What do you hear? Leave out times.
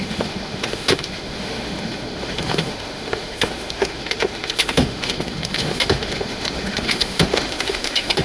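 Steady hiss and patter of water sprayed to simulate rain, with irregular sharp clicks and knocks as a telescoping ladder is pulled out and handled, its sections catching.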